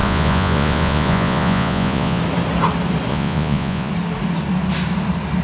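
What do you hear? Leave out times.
Heavy diesel engine of a SANY hydraulic excavator running steadily while it tears at a brick wall, with a few faint knocks.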